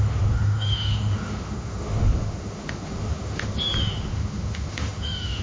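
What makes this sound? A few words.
bird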